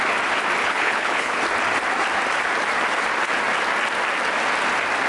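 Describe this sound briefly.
Sustained applause from a large audience, many hands clapping at a steady level with no break.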